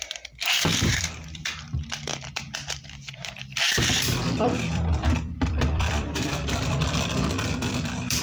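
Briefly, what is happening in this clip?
Beyblade spinning tops battling in a plastic stadium.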